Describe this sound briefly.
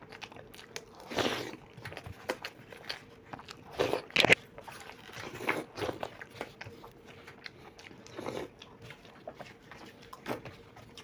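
Close-miked eating of dahi bhalla: irregular wet chewing and biting, with crunching from the sev topping. Metal spoons clink and scrape against paper plates as bites are scooped up.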